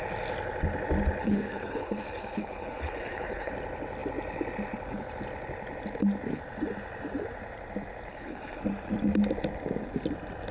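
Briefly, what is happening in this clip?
Muffled underwater noise heard through a submerged camera: a steady hiss and rumble of water with occasional gurgling and scattered sharp knocks.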